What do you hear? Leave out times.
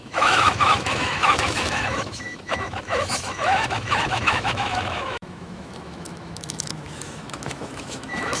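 Traxxas Slash 2WD RC truck's electric motor whining up in pitch as it accelerates, with tyre and chassis rumble over brick paving, heard from a camera riding on the truck.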